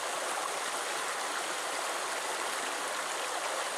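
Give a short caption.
Small rocky mountain stream rushing over rock slabs.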